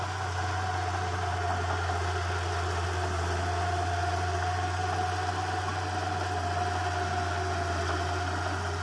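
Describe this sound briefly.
Diesel engine of a small crawler bulldozer running steadily as it pushes fill dirt, a continuous low engine hum with a steady higher tone above it.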